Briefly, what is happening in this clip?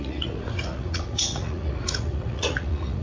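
A person chewing a crunchy fried breaded pasta stick with the mouth closed: faint irregular crunches and mouth clicks.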